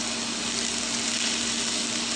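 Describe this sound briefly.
Sliced zucchini and yellow squash sizzling steadily in hot oil in a skillet, with a steady hum underneath.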